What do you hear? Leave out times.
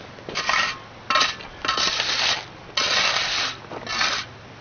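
Steel shovel blade scraping and patting wet concrete in short strokes, working it in around the well pipe.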